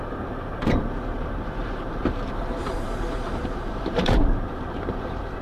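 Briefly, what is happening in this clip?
Construction-site machinery running steadily.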